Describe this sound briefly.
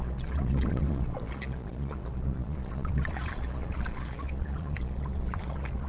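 Steady low rumbling outdoor noise, like wind buffeting a handheld microphone.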